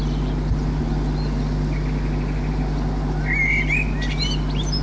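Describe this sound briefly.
A small songbird singing in two short, quick, warbling phrases of chirps and gliding whistles.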